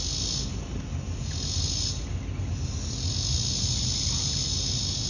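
Daytime chorus of insects: a high buzzing hiss that swells and fades in waves every second or so, with a longer, held swell near the end.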